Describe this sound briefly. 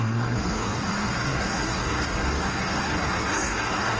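Road traffic passing.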